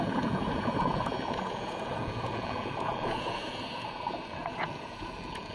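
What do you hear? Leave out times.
Underwater scuba ambience heard through a camera housing.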